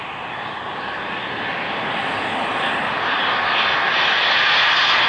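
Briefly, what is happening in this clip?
Airbus A320 jet engines on a landing approach: the whine and rumble grow steadily louder as the airliner closes in and peak as it passes close by.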